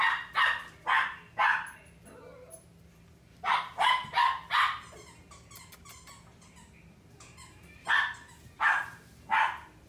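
Frenchton puppy barking: short high-pitched yaps in three bouts of three to five, each about half a second apart.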